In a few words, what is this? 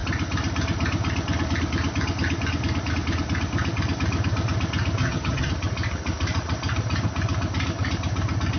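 motorcycle engine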